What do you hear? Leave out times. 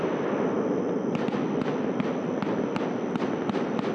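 Fireworks grand finale: a dense, continuous barrage of aerial shell bursts and crackle, with many sharp bangs overlapping and no break between them.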